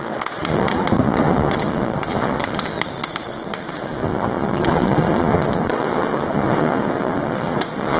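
Firework fountain spraying sparks with a continuous hissing rush, amid many sharp crackles and firecracker bangs. A faint falling whistle passes about two seconds in.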